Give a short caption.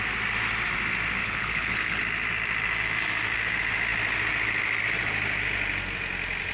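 Heavy diesel engine idling steadily.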